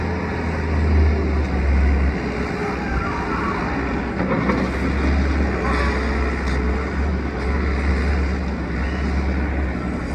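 Skid-steer loader's diesel engine running steadily as the machine works a sand pile, a low drone that eases off for a couple of seconds about two and a half seconds in, then picks up again.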